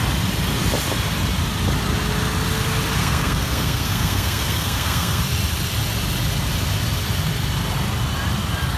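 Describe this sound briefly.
Many motorcycle engines running together in a slow road procession, a steady low rumble throughout.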